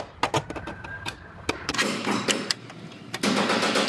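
Metal hand scribe's tip on sheet-metal body panels, marking the cut line along the edge of an overlapping replacement quarter-panel section: a few light clicks and ticks, then two stretches of steady scratching, about a second each, from about two seconds in.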